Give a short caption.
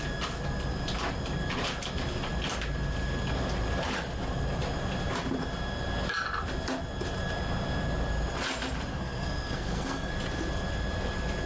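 Steady low rumble with a thin, constant high whine in an elevator machine room. Scattered sharp clicks and taps come through as hands work the wiring and parts of the elevator control cabinet.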